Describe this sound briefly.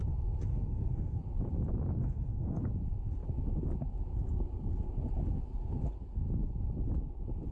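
Wind buffeting the camera microphone in a loud, steady low rumble, with faint footsteps on a wooden boardwalk ticking through it.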